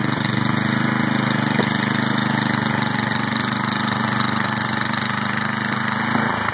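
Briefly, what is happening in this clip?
A small engine running steadily in the background.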